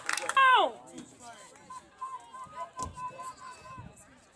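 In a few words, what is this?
crowd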